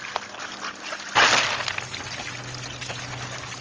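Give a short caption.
Water from a garden hose pouring into plastic bags of pond pebbles and trickling and splashing out of holes in their bottoms onto concrete pavers, rinsing the dirt out of the stones. Several short, louder bursts break in.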